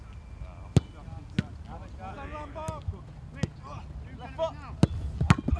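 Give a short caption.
Footballs being struck in a passing and shooting drill.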